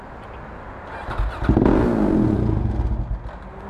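A motor vehicle engine, heard over a low background hum; about one and a half seconds in it swells up, holds for about two seconds, then fades.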